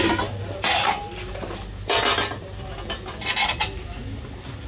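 Stainless-steel hot pot bowls and steel-lined lids clinking and clattering against each other as they are handled, in four short bursts of metallic knocks with a brief ring after each.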